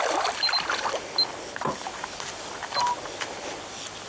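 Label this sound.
fish splashing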